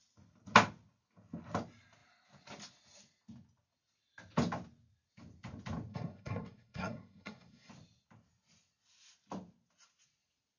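Irregular wooden knocks and thunks against the dory's wooden hull as the planking is worked. A sharp, loud knock comes about a second in, then a busier run of knocks in the middle and a last single one near the end.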